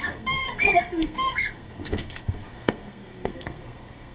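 Squeaky plush dog toy squeaking about four times in quick succession as a dog bites and squeezes it, then a few light clicks and taps on the hard floor.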